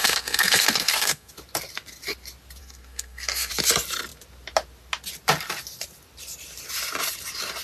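Foil wrapper of a Pokémon booster pack crinkling as the stack of cards is slid out of it, followed by scattered soft clicks and rustles of the cards being handled and rearranged.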